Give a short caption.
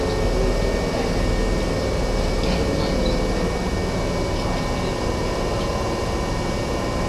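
Nose Electric Railway 1700 series electric train running along the line, a steady rumble heard from the front of the car.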